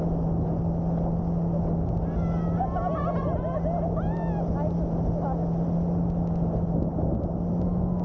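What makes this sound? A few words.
motorboat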